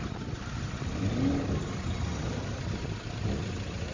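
Car engines running at low speed as a queue of cars idles and pulls away, with one engine's note briefly rising and falling about one and a half seconds in.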